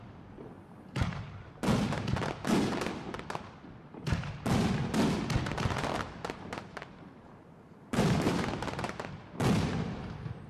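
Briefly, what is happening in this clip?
Aerial firework shells bursting in quick succession, sharp bangs one after another, each trailing off in a rolling echo.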